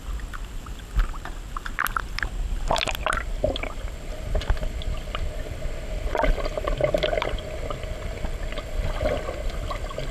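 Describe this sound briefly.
Muffled pool water lapping and sloshing around a camera in a waterproof housing.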